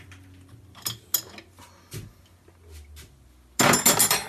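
Scattered light metallic clicks and clinks of tools and parts being handled, then a loud burst of metal clattering about three and a half seconds in.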